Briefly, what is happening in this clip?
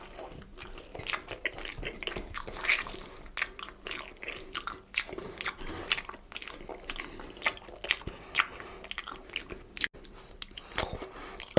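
A person chewing and eating mutton paya (goat trotters in oily curry) with rice, close to the microphone. It is a dense, uneven run of sharp mouth clicks and chewing noises.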